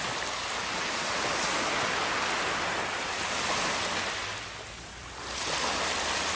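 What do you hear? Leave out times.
Shallow sea surf washing in over a sandy beach.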